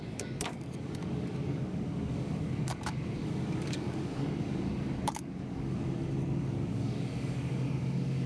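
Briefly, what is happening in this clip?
Scattered sharp metal clinks of hand tools working on a heavy truck's wheel hub and drum-brake assembly.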